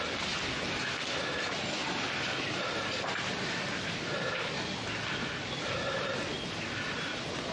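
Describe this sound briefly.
Motor scooter running at low speed along a wet dirt lane, a steady hum and rumble of engine and tyres.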